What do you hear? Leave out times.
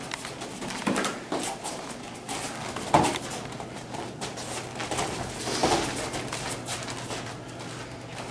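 Light-contact kung fu sparring: irregular slaps and thuds of strikes, blocks and footwork on the mats.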